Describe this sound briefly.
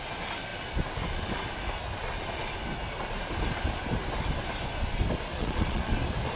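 Passenger coaches of an express train passing close at speed, their wheels rumbling and clattering on the rails with a high hiss and squeal.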